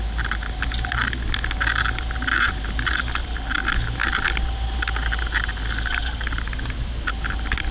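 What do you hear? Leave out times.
Underwater sound picked up by a submerged camera in a lake: a steady low hum under dense, irregular crackling and clicking.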